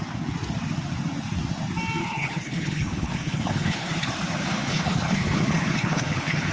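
Road traffic: the engines of cars and motorcycles running as they pass on a wet, potholed street, with one short horn beep about one and a half seconds in.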